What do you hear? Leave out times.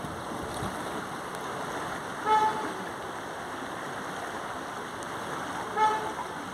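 Steady rush of the flooded, rain-swollen river.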